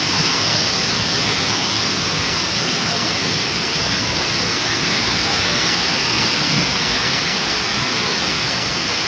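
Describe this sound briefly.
Sea surf washing over and around shoreline rocks: a steady, even hiss of waves.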